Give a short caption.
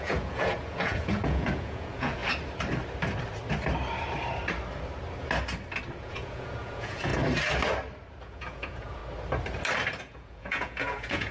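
Flat-blade screwdriver prying plastic end caps off a steel fluorescent lamp fixture: scattered clicks, scrapes and knocks of plastic and sheet metal.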